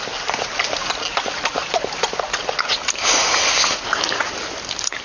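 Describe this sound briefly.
Wet chewing and lip-smacking of a mouthful of soft, creamy durian flesh.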